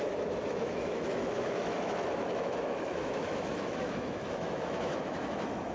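Inverted steel roller coaster train running along its track: a steady rumble of wheels on rails.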